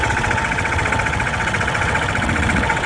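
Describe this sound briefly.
Mahindra Yuvraj 215 mini tractor's single-cylinder diesel engine running under load as it pulls its cage wheels through flooded paddy mud while puddling.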